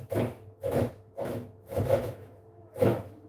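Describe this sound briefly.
Knife chopping cabbage on a plastic chopping board.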